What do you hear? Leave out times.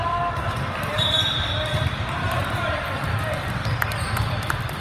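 Large sports-hall ambience during indoor volleyball play: background spectator chatter, short high sneaker squeaks on the hardwood court, and ball thuds.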